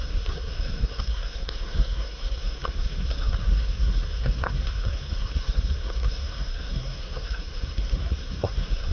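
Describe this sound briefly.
Muffled underwater pond sound heard through a GoPro's waterproof housing: a steady low rumble of moving water with scattered small clicks and pops.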